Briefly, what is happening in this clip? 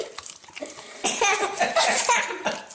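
People laughing.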